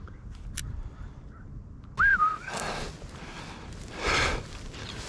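A man breathing hard from the effort of climbing a steep bank, with two heavy exhales about a second and a half apart. A short high-pitched whistle-like note, rising then dipping, sounds just before the first breath.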